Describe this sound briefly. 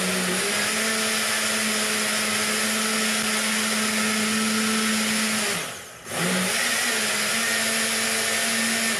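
Countertop blender running on a strawberry, banana and almond smoothie.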